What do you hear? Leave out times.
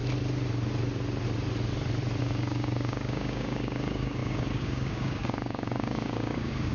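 ATV (quad bike) engine running steadily under way on a rough dirt trail.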